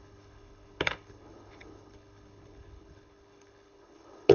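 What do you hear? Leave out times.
A few short clicks of small metal parts being handled and set down: the planetary gears and pins from an impact wrench's gear head.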